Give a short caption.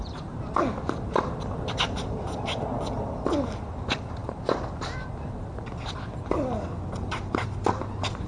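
Tennis rally on a hard court.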